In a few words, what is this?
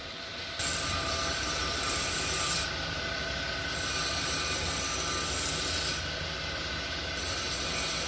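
grinding wheel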